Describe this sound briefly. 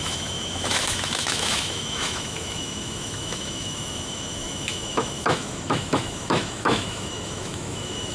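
Sharp wooden knocks and cracks of green wood being cut or snapped by hand: a soft crackle early.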